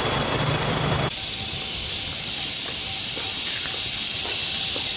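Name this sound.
insects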